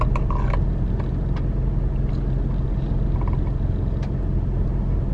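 Steady low hum inside a parked car's cabin, with a few small clicks and faint sucking sounds in the first second as a thick, cold milkshake is drawn up through a plastic straw.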